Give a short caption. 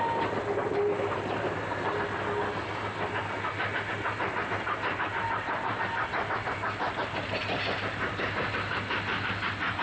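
Narrow-gauge K-36 Mikado steam locomotive 488 working hard up a grade, its exhaust beating in a steady rapid chuff.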